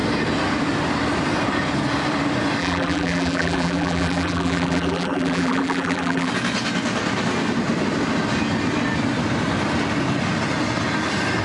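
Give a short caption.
Double-stack intermodal freight train rolling past, its well cars' wheels clattering steadily over the rails, with a faint high wheel squeal now and then.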